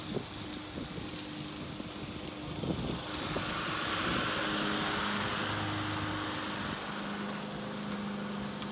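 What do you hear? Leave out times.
Gas-powered Honda walk-behind lawn mower running steadily while cutting grass, its engine hum growing and fading as it moves back and forth.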